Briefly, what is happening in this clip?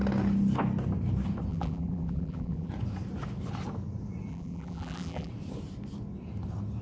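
Pages of a large picture book turned by hand: paper rustling and flapping.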